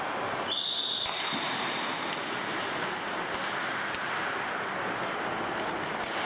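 Ice hockey practice: skate blades scraping and carving on the ice over a steady arena hiss, with scattered sharp clacks of sticks striking pucks. A high steady tone starts about half a second in and fades over the next couple of seconds.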